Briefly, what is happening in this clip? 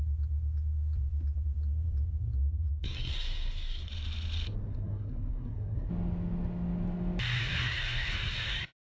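Hyundai Avante AD Sport's engine heard from inside the cabin.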